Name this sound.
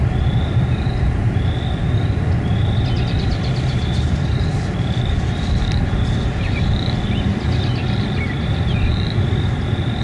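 animal call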